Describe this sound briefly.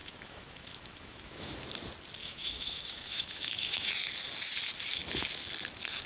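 Thin plastic crinkling and crackling as a Shiba Inu puppy bites and chews at a scrap held in a person's fingers.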